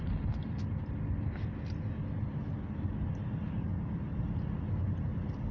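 Steady low rumble of a car's engine and tyres heard from inside the cabin while driving at town speed.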